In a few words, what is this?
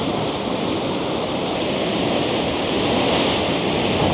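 ocean surf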